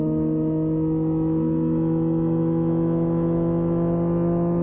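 2004 Honda CBR1000RR Fireblade's inline-four engine through a Jardine titanium exhaust, pulling steadily in one gear at highway speed, its pitch climbing slowly.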